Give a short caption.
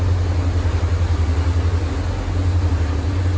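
A ferry's engines droning low and steady with a fast even throb, over the rushing of the churned-up wake.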